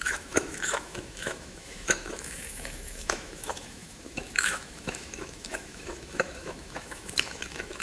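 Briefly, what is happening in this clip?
A person chewing and biting steamed snake.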